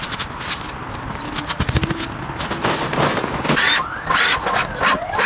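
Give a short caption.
Electric motor of a cordless garden power tool whining in bursts, spinning up in pitch each time it is triggered.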